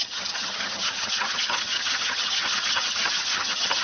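Biochar lumps shaken and rubbed in a round wire-mesh sieve: a steady gritty rasping and rattling of charcoal against the mesh as the small pieces are sifted through.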